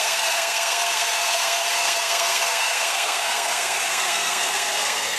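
Electric drill spinning the threaded-rod lead screw of a homemade CNC router, driving the Y-axis carriage through its square nut. It makes a steady loud whine, then the pitch drops and the drill winds down near the end.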